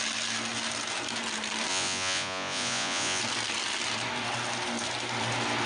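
Shark Navigator Lift-Away Deluxe upright vacuum running over a rug: a steady motor whir and suction hiss, with a fast crackle of small clicks throughout.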